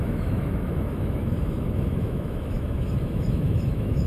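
Steady rumbling wind buffeting the microphone of a camera on a bicycle riding at speed.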